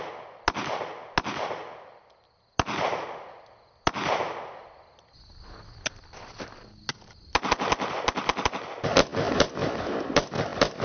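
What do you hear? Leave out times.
Glock 43X 9mm pistol firing.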